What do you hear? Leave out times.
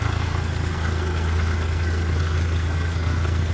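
Swaraj 963 FE tractor's three-cylinder diesel engine running steadily under load while its rear rotary tiller churns through the mud and water of a flooded paddy field.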